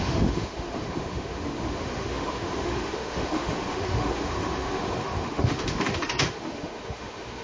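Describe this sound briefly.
TECO Line replica Birney streetcar running along its track, its motor and wheels making a steady noise.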